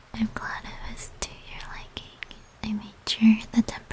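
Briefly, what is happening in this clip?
A woman whispering close to the microphone in soft, broken phrases, with small clicks between them.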